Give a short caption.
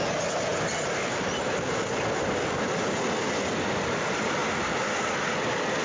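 Freight train of car-transporter and flat wagons rolling past on a curve: a loud, steady rumble of steel wheels on rail with some wheel squeal.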